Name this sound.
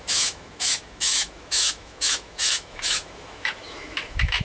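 spray can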